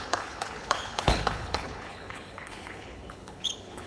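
Table tennis rally: the celluloid-type ball clicks off bats and table about three times a second, with one heavy low thud about a second in. The rally stops before two seconds, and a couple of short high squeaks follow near the end.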